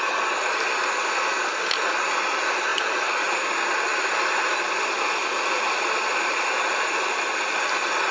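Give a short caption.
Homemade propane forge burner running with a steady hiss while a railroad spike heats inside.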